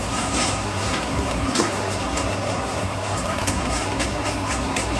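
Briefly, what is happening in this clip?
Steel dip-pen nib scratching across manga paper in short inking strokes.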